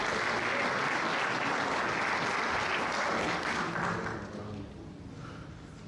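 Audience applauding, a full burst of clapping that fades away about four and a half seconds in.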